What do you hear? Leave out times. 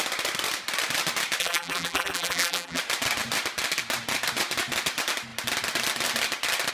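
Strings of Chinese firecrackers going off in a dense, continuous rattle of bangs.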